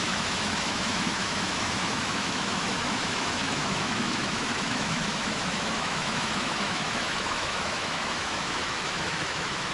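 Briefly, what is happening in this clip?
Water of a small waterfall running steadily.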